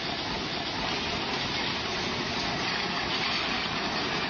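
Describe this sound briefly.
Flash floodwater rushing through a street: a loud, steady rushing roar.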